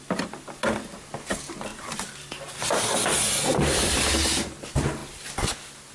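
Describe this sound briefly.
Handling noise from a coiled power cable being unwrapped and plugged into the back of a portable power station: a string of separate clicks and knocks.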